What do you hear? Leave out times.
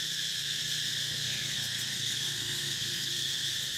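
Steady, high-pitched chorus of insects droning without a break.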